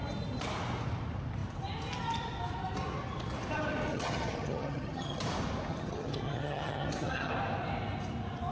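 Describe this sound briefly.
Badminton rackets striking a shuttlecock.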